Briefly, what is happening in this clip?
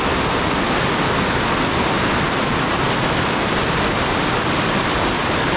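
A steady, even rushing noise with no clear pitch.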